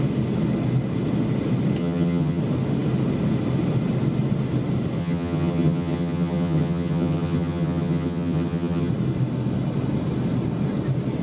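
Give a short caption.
Steady cabin noise of a Boeing 757 on final approach, airflow and its Rolls-Royce RB211 turbofan engines heard from inside the cabin, with a faint steady whine above the deep rush.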